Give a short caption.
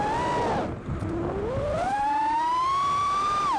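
FPV racing quadcopter's brushless motors (XING 2307 2450kv spinning Gemfan Sbang 4934 props) whining, the pitch gliding up and down with throttle.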